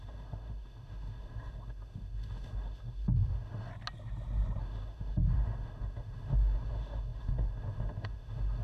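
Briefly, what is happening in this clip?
Kayak being paddled along a calm creek, heard through a bow-mounted camera: a steady low rumble of water moving along the hull.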